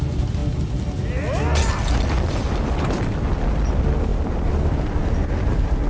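Dramatic film score with a deep, rumbling low end and a rising sweep about a second in.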